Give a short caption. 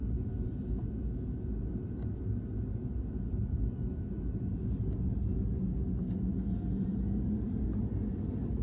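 Cabin noise of a Boeing 757-200 on the ground: a steady low rumble from the jet engines with a thin whine.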